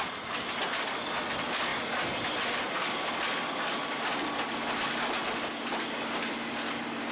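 Zillertalbahn narrow-gauge 0-6-2 steam tank locomotive working slowly past: a loud, steady rush of steam and running gear with scattered clicks. A steady low hum joins it about halfway through.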